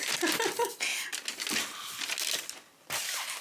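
Takeout food packaging crinkling and tearing in irregular rustling bursts as the delivery containers are unwrapped.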